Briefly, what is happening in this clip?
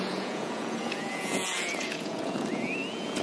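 Road traffic heard from a moving bicycle, cars and buses passing on a busy multi-lane road, in a sped-up recording that raises the pitch.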